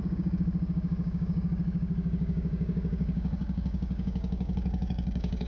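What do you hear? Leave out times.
Harley-Davidson motorcycle's V-twin engine idling with its regular firing pulse, given a few short throttle blips along the way.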